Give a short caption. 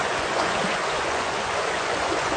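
Shallow creek rippling over a rocky bed, a steady rush of running water.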